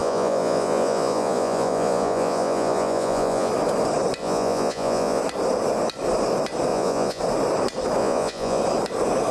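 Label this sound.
gas torch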